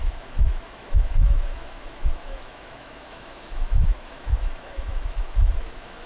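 Irregular dull low thumps and bumps, about a dozen, with faint computer mouse clicks between them.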